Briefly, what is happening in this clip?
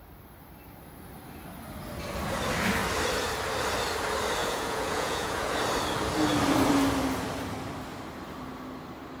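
Amtrak Pacific Surfliner passenger train passing at speed.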